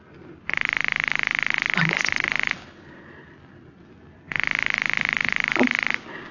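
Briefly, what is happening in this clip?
Telephone ringing signal heard through the receiver.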